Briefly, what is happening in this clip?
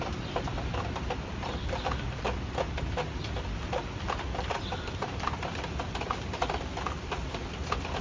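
Raindrops pattering and dripping in irregular taps, over a steady low rumble.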